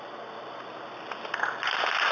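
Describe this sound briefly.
Arena audience applauding a snooker shot.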